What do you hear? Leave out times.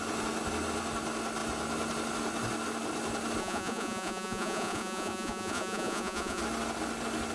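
Electric mixer-grinder motor running steadily, grinding a wet dosa batter of soaked foxtail millet and moong dal.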